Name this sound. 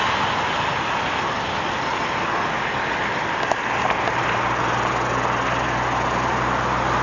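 truck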